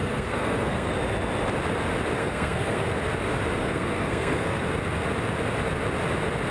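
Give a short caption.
Steady, loud rush of wind over a microphone mounted on a hang glider in flight.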